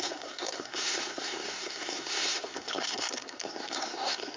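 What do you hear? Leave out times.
Water boiling in a mess tin on a small camp stove.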